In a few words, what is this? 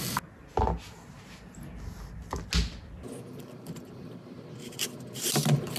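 kitchen knife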